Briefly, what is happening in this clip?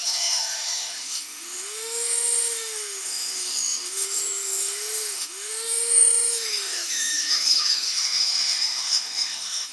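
Dremel rotary tool cutting through a steel motorcycle chain's master link. Its high whine sags in pitch each time the wheel bites into the metal and climbs again when eased off, several times over.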